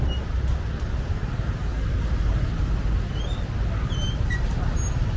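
Steady low rumble of road traffic, with a few short faint high chirps near the middle and end.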